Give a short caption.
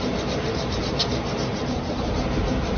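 Wood lathe spinning a live-edge oak vase while it is worked by hand: abrasive rubbing against the spinning wood, and a turning tool cutting shavings.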